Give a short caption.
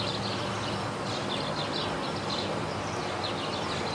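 Many small birds chirping in quick, short high notes all through, over a steady low background hum.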